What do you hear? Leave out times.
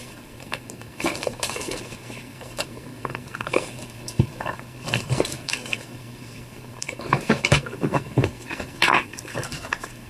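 The plastic housing of a siren horn, softened with a heat gun, being worked apart by hand: scattered small clicks, creaks and cracks of plastic as the halves loosen and separate.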